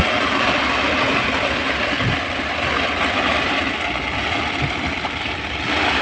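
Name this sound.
watering can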